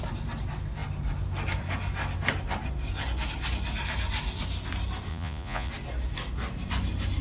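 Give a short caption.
Hands rubbing a vinyl decal's transfer tape down onto a truck's bed side, smoothing it flat so no air is trapped: a faint, continuous scratchy rubbing.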